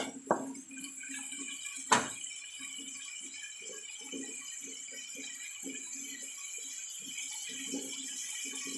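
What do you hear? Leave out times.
Chicken, chorizo and onion sizzling and crackling in oil in a wok.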